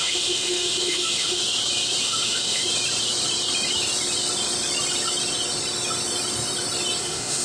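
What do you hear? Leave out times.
Steady machinery noise in a printing plant.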